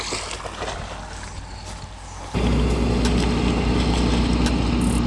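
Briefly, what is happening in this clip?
Crinkling and rustling of a plastic bait bag being handled.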